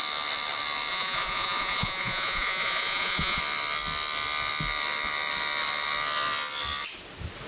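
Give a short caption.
Small handheld electric trimmer buzzing steadily as it is worked over a beard and moustache.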